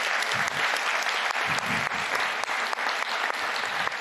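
A large audience applauding, many hands clapping steadily and evenly.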